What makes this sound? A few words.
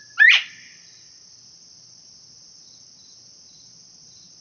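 bobwhite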